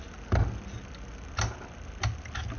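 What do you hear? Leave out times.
Horizon 202 panoramic camera worked by hand: a run of clicks and ratcheting from the film-advance lever, shutter button and speed dial.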